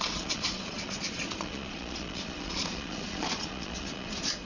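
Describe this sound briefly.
Folded paper slips being handled.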